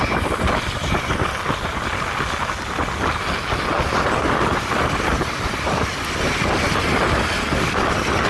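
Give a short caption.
Motorcycle on the move: engine running steadily under wind rushing over the microphone.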